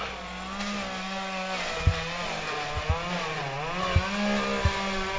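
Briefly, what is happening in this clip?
Electric hair clippers buzzing while cutting hair, the pitch wavering up and down as the blades meet the hair.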